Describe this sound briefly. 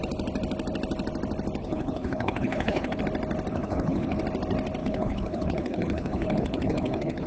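Boat engine running steadily at a constant speed, a continuous chugging drone with a steady hum.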